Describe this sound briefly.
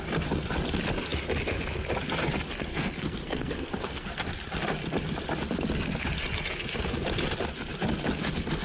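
Mountain bike rolling down a rough, rocky dirt trail.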